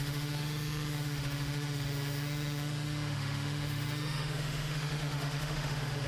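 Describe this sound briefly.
An engine running steadily at low speed.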